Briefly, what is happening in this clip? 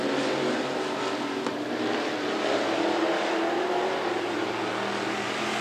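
Classic dirt-track race cars running laps in a pack: a steady drone of several engines at once, their pitches rising and falling together.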